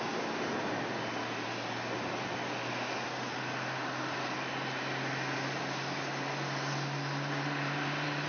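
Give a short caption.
Jet noise from a Boeing 777-300ER's GE90-115B engines.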